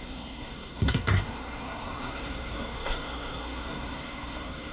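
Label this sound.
workbench hiss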